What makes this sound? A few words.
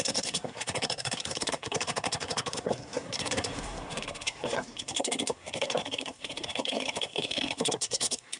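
scraping tool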